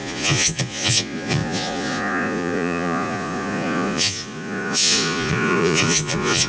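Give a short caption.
Well Warrior L96 spring-powered airsoft sniper rifle fired at a paper target 50 m away without a silencer, heard from the target end.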